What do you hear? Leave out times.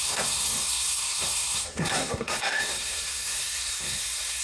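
1922 Fordson tractor's four-cylinder engine being cranked by hand at the front crank to try to start it, the crank and engine giving irregular bursts of clicking and clanking.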